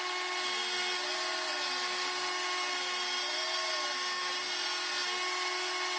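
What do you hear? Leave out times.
CNC milling of a copper-clad circuit board: the spindle spins an engraving bit at a steady high-pitched whine, while the stepper motors sing in rising and falling tones as the head moves from trace to trace.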